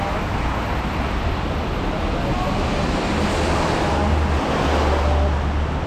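Rainy street ambience: a steady hiss over a low rumble, swelling about three and a half to five and a half seconds in as a vehicle passes on the wet road, its tyres hissing, then easing again.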